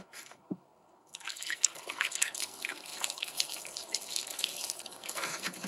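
Two light knocks, then from about a second in, water splashing and dribbling as a freshly gutted rainbow trout is rinsed clean by hand.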